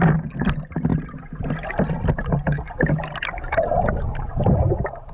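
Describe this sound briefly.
Underwater camera audio: water rushing and bubbling around a freediver, with crackling.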